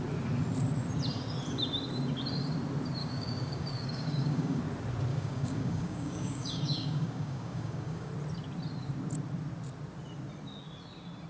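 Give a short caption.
Dark bush crickets (Pholidoptera griseoaptera) chirping: short, very high chirps repeated at irregular intervals.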